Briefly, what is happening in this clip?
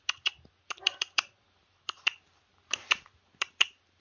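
A 22-day-old puppy licking and mouthing a finger.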